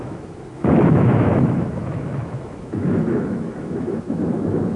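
Artillery fire: heavy booms, one about a second in and another about three seconds in, each rumbling away before the next.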